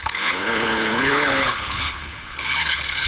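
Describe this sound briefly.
Dirt bike engine revving up and down repeatedly while riding a trail.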